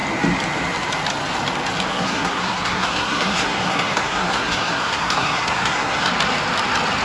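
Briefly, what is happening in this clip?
HO scale model train, a steam locomotive hauling loaded hopper wagons, rolling along the track: a steady hiss of wheels on rails with many small clicks over the rail joints.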